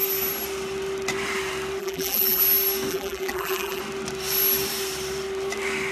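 Heavy, regular breathing through a firefighter's full face mask during a stair climb, a breath about once a second with a brief high hiss from the mask about every other breath. A steady machine hum runs underneath.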